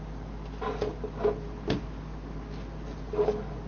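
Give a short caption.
Light clicks and taps of a keyboard PCB and plate being handled with a small metal hand tool, several in quick clusters.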